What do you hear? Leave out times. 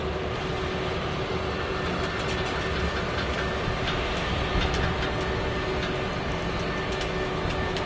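BB 36000 electric locomotive hauling a freight train slowly past, with a steady hum from the locomotive and rolling wagons.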